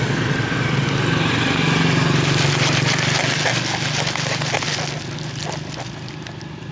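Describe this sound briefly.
Precast concrete fence posts clunking and scraping as they are handled and loaded onto a truck bed: a scatter of short knocks.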